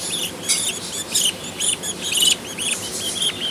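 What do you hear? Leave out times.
Budgies chirping.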